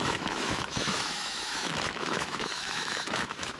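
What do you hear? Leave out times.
Nylon fabric crinkling and rustling with many small crackles as a Big Agnes pump sack and an air sleeping pad are handled and the sack is fitted to the pad's valve.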